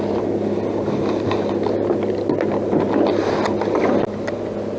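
Knocks and clatter of a plastic Playmate cooler lid being handled, several sharp hits in the second half. Under them runs a steady low motor hum.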